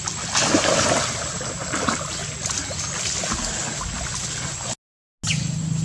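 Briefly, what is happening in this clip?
Water splashing and sloshing as young monkeys swim and dive in a pond.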